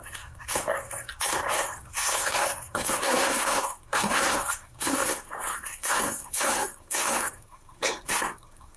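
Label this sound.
trowel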